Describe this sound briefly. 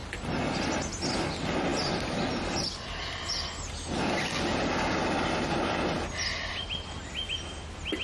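Outdoor woodland ambience with small songbirds chirping and whistling on and off.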